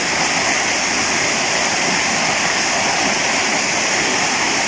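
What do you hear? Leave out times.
Stream water cascading over rock slabs, a steady rushing.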